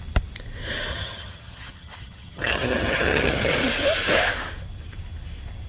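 A person with a head cold blowing a runny, stuffy nose into a tissue: one long, noisy blow of about two seconds in the middle, after a sharp click and a softer rush of air near the start.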